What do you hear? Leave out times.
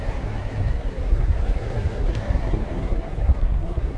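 Sea waves breaking and washing against the jetty rocks, with wind buffeting the microphone as a low, unsteady rumble.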